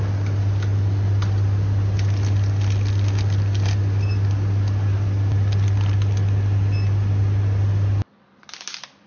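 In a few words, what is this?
plastic wrapper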